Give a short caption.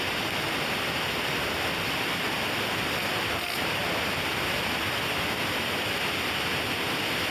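Steady rush of water flowing through a slot canyon's pools and small cascades.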